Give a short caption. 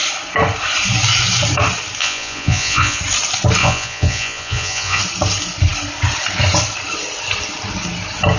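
A wooden spatula stirring a thick, simmering fish curry in an earthenware clay pot, the curry sizzling throughout. The spatula knocks against the pot now and then.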